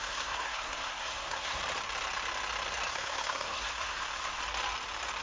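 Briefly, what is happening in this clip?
Cordless pole hedge trimmer running steadily, its reciprocating blades cutting through a hedge.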